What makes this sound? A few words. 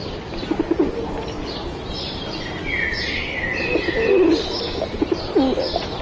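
pigeon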